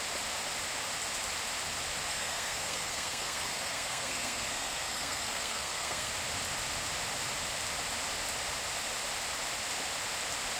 Hard rain and thunder
Thunderstorm with lightnings and heavy rain recorded in my garden at night
rain, lightning, thunder, thunderstorm